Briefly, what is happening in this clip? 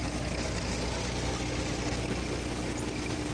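Tractor-driven groundnut thresher running steadily: the tractor engine and the thresher's drum and blower make a continuous machine noise with a steady hum.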